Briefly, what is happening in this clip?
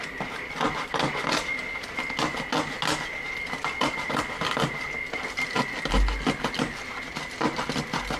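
Knife blade cutting through the thin printed-plastic hair strands of a 3D-printed hairy lion.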